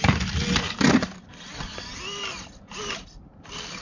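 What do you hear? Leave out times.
Orlandoo 1/32 Toyota Tundra micro RC crawler's small brushed motor and gears whining in short bursts, rising and falling in pitch with the throttle, with clicks and scrapes from the tyres working over gravel and wood.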